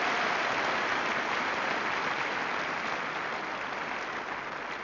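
Large seated audience applauding, a dense steady clapping that slowly dies away toward the end.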